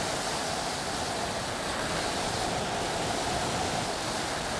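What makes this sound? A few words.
wind noise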